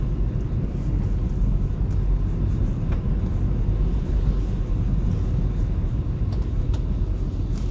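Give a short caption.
A car driving, heard from inside the cabin: a steady low rumble of the engine and tyres on a wet road.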